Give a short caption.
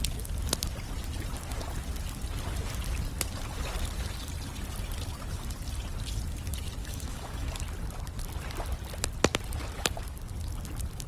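Wood fire crackling with scattered sharp pops over a steady low rumble, mixed with running, trickling water.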